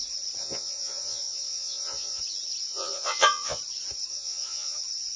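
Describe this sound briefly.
Insects droning steadily in a high band.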